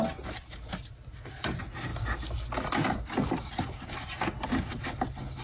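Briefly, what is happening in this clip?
Scattered plastic knocks and clicks from a panel air filter being handled and set into its plastic air filter box, with light rustling in between.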